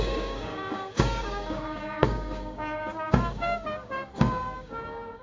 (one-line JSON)
{"title": "Hahndorf Town Band, Hahndorf, South Australia - Hahndorf Marching Band", "date": "2009-05-09 06:37:00", "description": "Battle of the bands in Hahndorf today. I missed the first band to march through but was just in time to catch the home town band. Unfortunately there was only the two bands this year.\nHahndorf lost to Mitcham Town Band by just one point in both the marching and stage judging. Maybe next year.....\nRode NT4 direct into a Sound Devices 702 CF Recorder\nRecorded at 11:30am on 9 May 2009", "latitude": "-35.03", "longitude": "138.81", "altitude": "334", "timezone": "Europe/Berlin"}